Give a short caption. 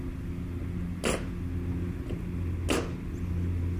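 A boat motor hums steadily with a slow, regular throb.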